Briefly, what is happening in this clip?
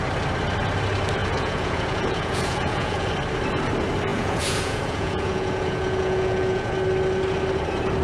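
Truck engine running steadily while hauling the boat hull out of the shed.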